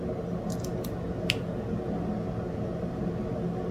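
A steady low background hum with a few light, short clicks; the sharpest click comes about one and a half seconds in.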